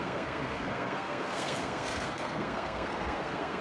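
Creek water running steadily as a soft, even rush, with a brief rustle about halfway through.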